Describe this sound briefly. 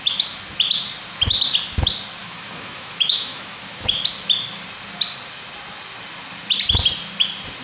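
European goldfinches chirping and twittering: short high notes in quick bursts of a few at a time, repeated with short pauses. A few low thumps come with some of the bursts.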